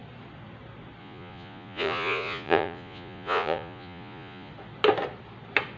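Steel ladle scraping and clinking against a steel pan while stirring thick dal: a few short scrapes and a couple of sharp clinks, starting about one and a half seconds in.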